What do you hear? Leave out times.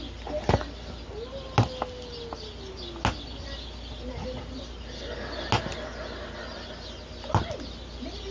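Small plastic slime container's lid clicking sharply as it is pried and worked open by hand.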